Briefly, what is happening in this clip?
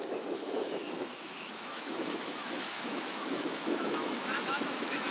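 Cricket players' voices calling out across the open field, unclear and without distinct words, with wind noise on the microphone.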